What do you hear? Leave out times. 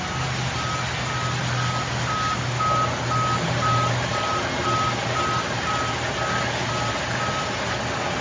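Large sawmill band saw running and cutting wooden planks, a dense, steady machine noise.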